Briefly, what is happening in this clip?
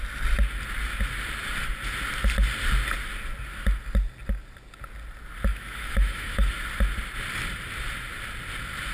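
Rushing hiss of deep powder snow spraying under a rider coming down through trees. Irregular low thumps come from the mounted action camera being jolted, and the hiss swells in stretches as the snow sprays harder.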